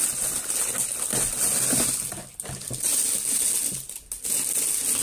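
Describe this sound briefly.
Thin plastic packaging bag crinkling and rustling as a wrapped item is handled and lifted out of a cardboard box.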